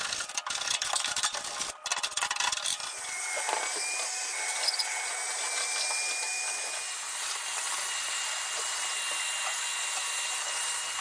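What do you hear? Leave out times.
A hand scraper grating over the bottom of a swamp cooler's pan in rapid, irregular strokes, loosening dried dirt and hard-water calcium buildup.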